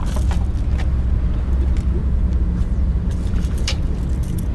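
A few sharp clicks and taps over a steady low rumble, as a caught fish is held in a fish grip and unhooked on a concrete pier. The clearest click comes near the end.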